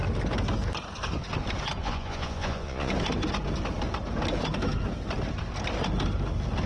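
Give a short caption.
New Holland 68 square baler running as it picks up and packs hay, giving a dense, irregular clatter of clicks and rattles over the steady low drone of the Renault 651-2 tractor pulling it.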